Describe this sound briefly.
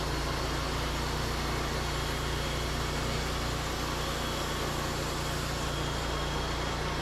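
Wood-Mizer LT40 portable band sawmill running under load, its band blade cutting through a white pine log: a steady engine note under the even hiss of the cut.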